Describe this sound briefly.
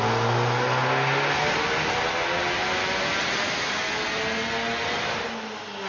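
2018 Honda Civic Type R's turbocharged 2.0-litre four-cylinder, breathing through a PRL downpipe and front pipe, making a full-throttle chassis-dyno pull. The revs rise and fall through several gear changes.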